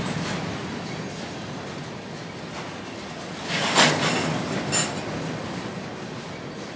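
Freight train of three-bay covered hopper cars rolling past close by: a steady rumble of steel wheels on rail that slowly fades, with a loud burst of clatter about three and a half seconds in and a shorter, sharper one about a second later.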